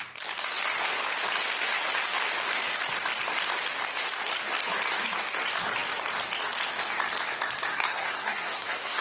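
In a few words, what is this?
applause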